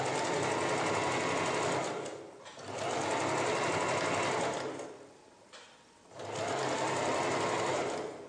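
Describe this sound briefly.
Domestic sewing machine stitching a zipper onto fabric.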